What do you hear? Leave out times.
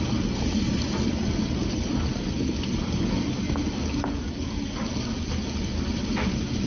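Close-miked eating of mashed potatoes: soft, wet chewing and mouth sounds over a steady low hum.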